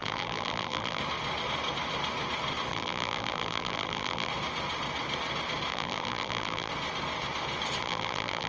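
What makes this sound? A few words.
lathe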